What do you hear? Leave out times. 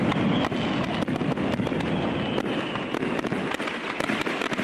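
Japanese fireworks display firing a rapid star mine barrage: shells launch and burst in quick succession with sharp bangs and crackle.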